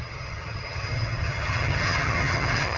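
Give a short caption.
BAe 146-200 jet's four Lycoming ALF502 turbofan engines at takeoff power as the airliner rolls past and climbs away.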